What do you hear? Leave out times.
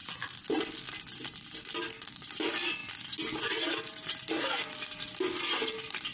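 Perforated steel skimmer stirring whole cloves and cinnamon in hot oil in a steel pot: a light sizzle of the spices frying, with the skimmer scraping the pot bottom and several sharp clinks.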